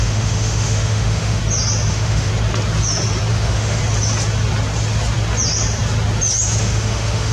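A small bird chirping: short, high, falling chirps repeating roughly once a second, over a steady low hum.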